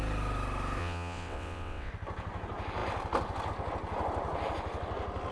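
Honda CRF250L's single-cylinder engine idling, with a steady, even low thumping.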